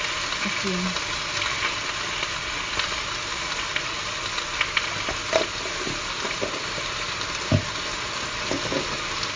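Leafy greens sizzling in a hot stainless steel wok, a steady hiss with a few light clicks.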